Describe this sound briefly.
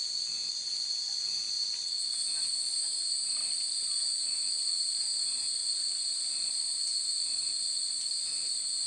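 A steady, high-pitched shrill drone, unchanging throughout.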